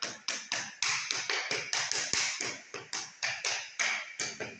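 Quick rhythmic scrubbing strokes on a freshly laid tile floor, about four a second, each a short gritty swish that dies away at once. They stop near the end.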